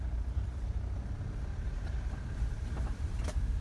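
Low steady rumble of a car's engine and tyres heard inside the cabin as the car rolls slowly, with a single faint click about three and a half seconds in.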